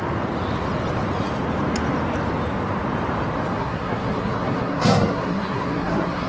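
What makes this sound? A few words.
knock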